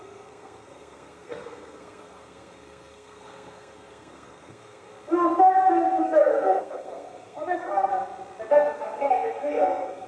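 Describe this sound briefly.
A man's voice over a hand-held microphone and PA, in two stretches.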